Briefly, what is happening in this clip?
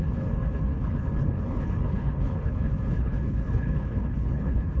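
Jet airliner engines and runway rumble heard from inside the cabin during the takeoff roll: a loud, steady low roar with a few steady whining tones over it.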